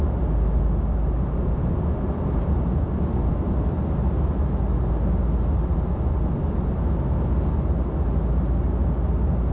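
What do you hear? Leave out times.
Steady cabin noise inside an Embraer E195 airliner in flight: an even low rumble with a hiss above it.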